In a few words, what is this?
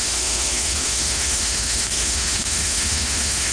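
stream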